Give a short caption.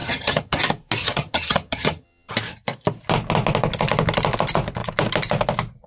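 Metal spatulas chopping and scraping frozen ice cream mix with brownie and raspberries on a steel cold plate: rapid sharp taps of the blades against the metal.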